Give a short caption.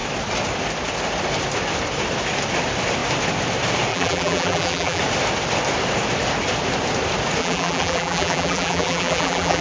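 Steady rain falling.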